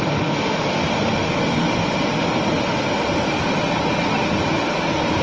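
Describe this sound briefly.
A steady loud rushing noise with a few light clinks scattered through it, as of the metal stirring rod touching the large aluminium cooking pot.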